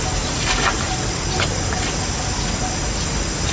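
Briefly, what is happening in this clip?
Steady outdoor background noise with a low rumble, broken by a few faint short chirps or clicks.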